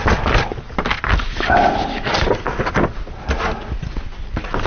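Paper and card being handled and folded on a desk: irregular light taps and rustles.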